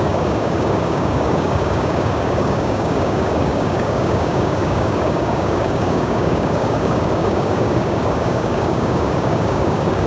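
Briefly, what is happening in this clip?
Creek water cascading over rock ledges into a pool: a steady, unbroken rush of churning whitewater.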